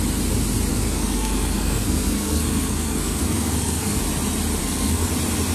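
An engine running steadily, a low, even hum under a wide hiss of outdoor noise.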